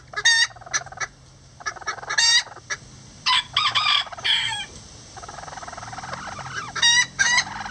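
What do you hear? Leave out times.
Old English Game bantam roosters and a hen clucking low and steadily, broken by about a dozen short, loud calls.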